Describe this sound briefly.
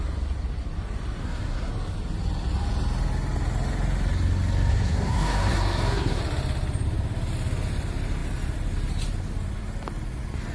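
Outdoor street ambience: a steady rumble of road traffic.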